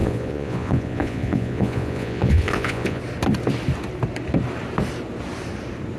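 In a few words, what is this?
chickadee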